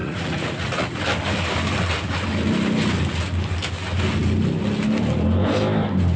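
Large clear plastic bag full of Christmas garland and tinsel rustling and crinkling as it is gathered and tied shut, loudest near the end. A steady low rumble runs underneath.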